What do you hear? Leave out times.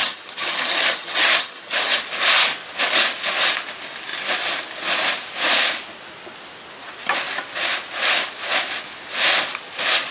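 A stiff bundle broom of dried fronds sweeping sawdust, wood shavings and dry leaves over dirt ground.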